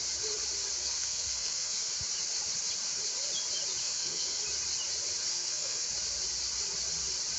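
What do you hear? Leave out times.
Crickets chirring in a steady, unbroken, high-pitched drone.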